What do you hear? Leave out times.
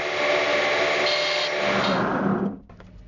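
End mill cutting a pocket into the steel ball peen of a hammer head.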